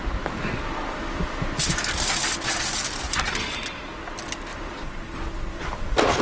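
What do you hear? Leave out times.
Aluminium foil crinkling and metal tongs scraping as smoked fish are lifted off a smoker grate onto a foil-lined tray.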